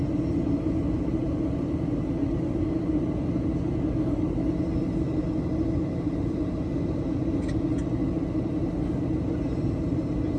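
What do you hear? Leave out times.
Steady drone of jet engines and airflow inside the cabin of a Boeing 737-800 airliner, holding level without rising or falling, as in flight.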